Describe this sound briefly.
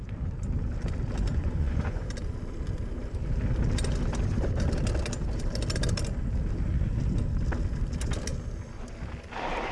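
Wind buffeting the microphone of a helmet-mounted action camera on a downhill mountain bike run, with tyre noise on the dirt trail and many sharp rattles and knocks from the 27.5+ hardtail bike over bumps.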